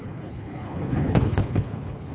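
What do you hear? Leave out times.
Fireworks display: a dense low rumble of shell bursts.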